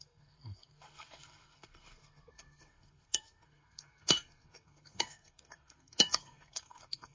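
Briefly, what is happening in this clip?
Someone eating: chewing a kebab.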